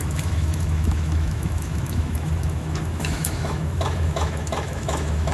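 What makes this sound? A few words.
pouring oil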